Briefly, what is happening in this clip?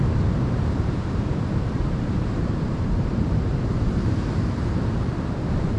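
Wind buffeting the microphone over sea surf breaking against a rocky shore: a steady low rushing noise.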